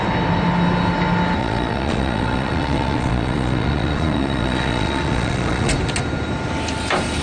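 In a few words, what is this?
tower crane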